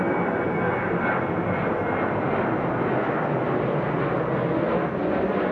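Boeing 737 jet airliner climbing out after takeoff, its turbofan engines at climb power: a loud, steady rumbling roar.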